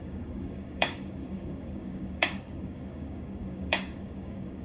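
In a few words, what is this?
metronome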